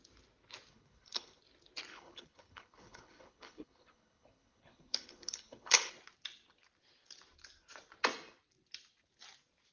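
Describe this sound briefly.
Close-up chewing and mouth sounds of a person eating grilled chicken off the bone with the fingers: irregular wet smacks, crunches and bites.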